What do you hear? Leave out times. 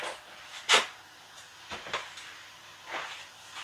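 Kitchen handling noises: scattered light clicks and knocks.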